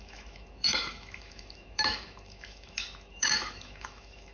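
A utensil clinking against a bowl as chicken wings are stirred together with their marinade of seasonings and fish sauce. There are five short clinks, about one a second and irregularly spaced, each with a brief ring.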